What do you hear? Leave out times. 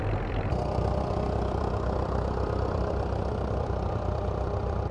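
Vintage farm tractor engines running steadily as they pull ploughs, with a deep hum. The sound changes abruptly several times as one tractor's engine gives way to another's.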